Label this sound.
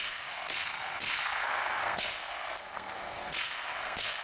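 rifle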